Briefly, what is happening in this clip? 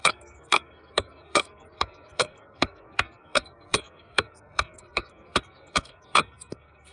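Hatchet hewing a split wooden blank held upright on a log, roughing out a spatula.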